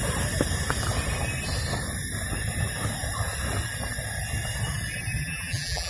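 A steady, high-pitched drone of a forest insect chorus, such as cicadas, held at an even level throughout, with a few faint clicks and rustles underneath.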